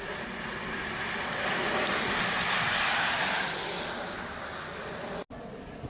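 Racing bicycles and a following car passing close on asphalt: a hiss of tyres that swells and fades, peaking about three seconds in, over wind rumbling on the microphone. The sound drops out for an instant about five seconds in.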